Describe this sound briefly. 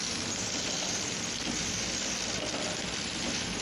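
Horizontal flow-wrap packing machine running, feeding film and sealing it around packs: a steady mechanical noise with a strong high hiss.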